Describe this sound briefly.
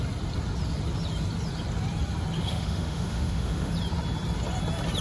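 Traxxas TRX-6 6x6 RC crawler's electric motor and drivetrain running with a low, steady hum as the truck crawls slowly over stone steps. Birds chirp now and then.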